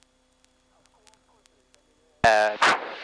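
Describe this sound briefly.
Aircraft headset intercom audio.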